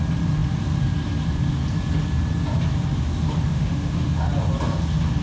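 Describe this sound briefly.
Steady low drone of commercial kitchen ventilation fans.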